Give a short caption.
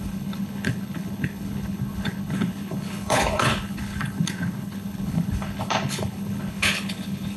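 Small clicks and taps of a Hornby 9F model locomotive chassis and a precision screwdriver being handled during reassembly.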